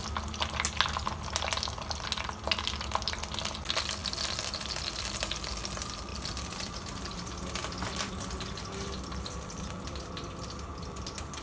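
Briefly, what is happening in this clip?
Whole red snapper shallow-frying in hot oil in a pan: a dense crackling, spitting sizzle.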